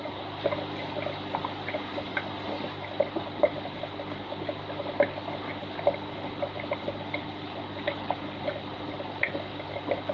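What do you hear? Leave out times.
Aquarium water trickling and dripping, with many small irregular plinks and splashes over a steady low hum.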